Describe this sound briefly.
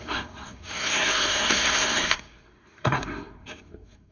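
Cordless drill with a countersink bit cutting into the teak deck in two short bursts.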